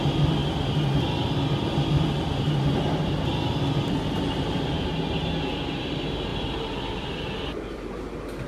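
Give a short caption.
Barcelona Metro train heard from inside the carriage.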